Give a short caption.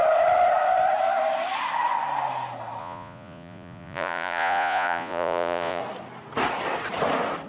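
Car tyres squealing through a series of skids and spins, the pitch wavering in long screeches.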